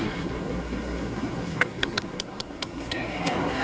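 Store background sound: a steady low hum, with a quick run of light clicks about halfway through and faint distant voices near the end.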